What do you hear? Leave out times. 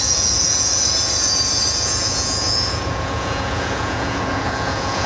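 Amtrak Superliner passenger train at slow speed on the platform track.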